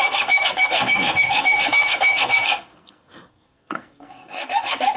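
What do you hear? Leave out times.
A thin round file rasping back and forth in a slot in a wooden bucksaw arm, in quick, even strokes. The filing comes in four bouts, with three short pauses between them.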